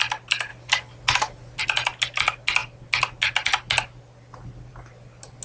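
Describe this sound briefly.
Computer keyboard typing.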